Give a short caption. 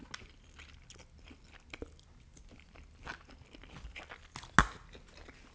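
Close-miked chewing and biting of rice and meat, with wet mouth sounds and crunching.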